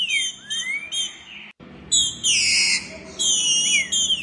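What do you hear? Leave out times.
Female green-winged saltator (trinca-ferro) calling to solicit mating: short rising whistles over and over, mixed with quick runs of high chirping notes.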